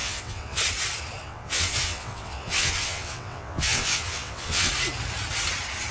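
Trampoline being bounced on: a rushing, rustling swish from the mat with each bounce, about once a second.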